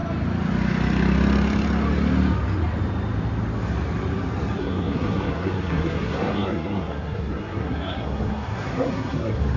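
Street traffic noise: a vehicle engine running, loudest in the first couple of seconds, over a steady rumble, with voices faint in the background.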